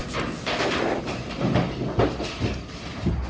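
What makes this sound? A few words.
child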